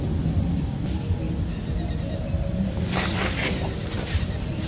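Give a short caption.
Insects droning steadily on one high note.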